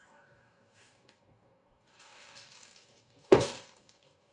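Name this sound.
kitten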